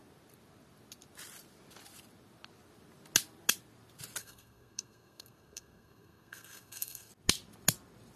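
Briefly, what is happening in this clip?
Cracked hazelnut shells snapping and crunching as fingers peel them off the nut: a handful of sharp clicks scattered through, with short crackly rustles in between.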